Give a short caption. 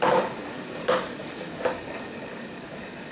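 Small screwdriver and screws tapping and clicking against a laptop's display panel and frame as the corner screws are fastened.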